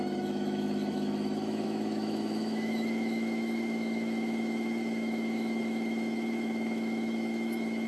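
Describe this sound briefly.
Challenger 1 tank engine sound played by a Clark TK80 sound module through the speaker of a 1/16 RC tank.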